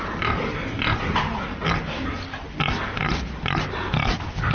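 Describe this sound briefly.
Pigs grunting as they root and feed.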